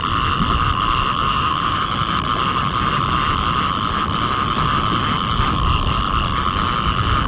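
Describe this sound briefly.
A steady mechanical whine that comes in suddenly and holds an even pitch.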